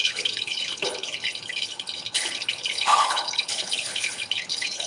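A steel spoon stirring a wet gram-flour batter in a steel bowl, scraping and clinking against the sides, as water is added a little at a time.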